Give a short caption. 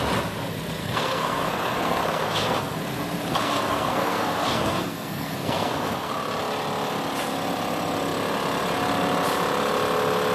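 Heavy Plasser & Theurer railway track maintenance machine working: steady engine running under a loud mechanical working noise.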